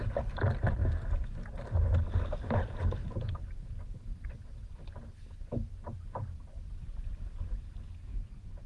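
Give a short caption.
Wind on the microphone and choppy water around a sit-on-top kayak, a steady low rumble.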